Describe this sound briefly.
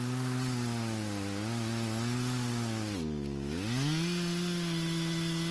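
Stihl MS 462 two-stroke chainsaw at full throttle, cutting into the base of a large spruce being felled.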